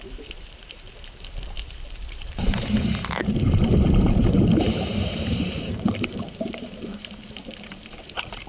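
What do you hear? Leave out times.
Scuba diver breathing through a regulator, heard underwater: three long rushes of exhaled bubbles, with fainter hissing breaths between them.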